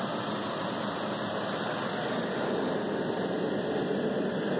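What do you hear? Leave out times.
Honda Brio's engine running during an HHO carbon-cleaning treatment.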